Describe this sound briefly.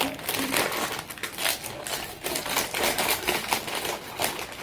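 Plastic Red Hots candy bag crinkling as it is handled.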